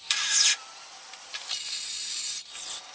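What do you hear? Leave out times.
Angle grinder with a cutoff wheel cutting into the steel inner C of a Dana 44 front axle.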